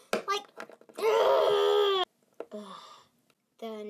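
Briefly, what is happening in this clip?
A young girl's voice making wordless cries and exclamations.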